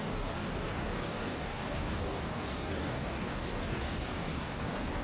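Steady rushing of a fast mountain river, with a few faint high chirps about halfway through.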